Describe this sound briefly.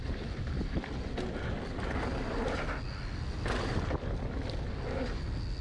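Wind rushing over the microphone of a mountain bike riding fast down bike-park trails, with tyre noise on dirt and frequent short knocks and rattles from the bike over rough ground.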